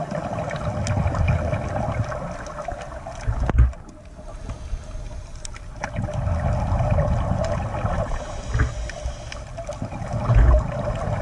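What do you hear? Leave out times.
Underwater sound through a camera housing on a scuba dive.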